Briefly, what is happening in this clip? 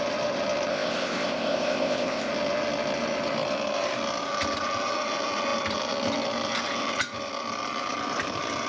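A few sharp clicks and knocks.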